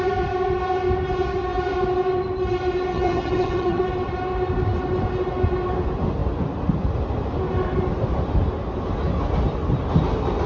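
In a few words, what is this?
train horn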